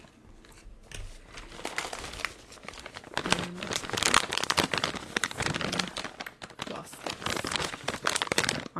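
A plastic pouch of floss picks crinkling and crackling as it is handled and turned over close to the microphone, in irregular bursts.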